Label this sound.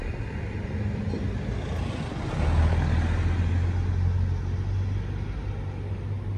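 traffic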